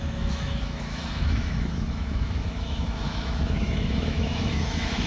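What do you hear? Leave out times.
Distant engine drone from a Suzuki Carry mini truck and the tow-behind rough-cut mower it is pulling across a field.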